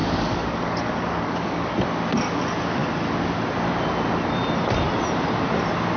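Petrol-station forecourt ambience: a steady hum of cars and traffic, with a few short sharp knocks, the loudest about two seconds in and another about four and a half seconds in.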